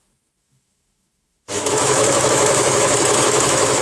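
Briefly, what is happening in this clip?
Overlocker (serger) stitching a curved sleeve seam in stop-start runs.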